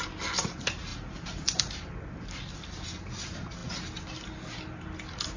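Eating crab and shrimp: scattered small clicks and crackles of shells being cracked and picked apart by hand, over a soft rustle.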